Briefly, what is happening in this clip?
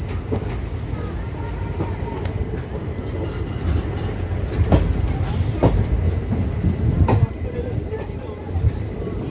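Passenger train running along the track, heard from an open carriage door: a steady low rumble of wheels and carriage, occasional clicks over rail joints, and a thin high squeal that comes and goes, as the train draws into a station.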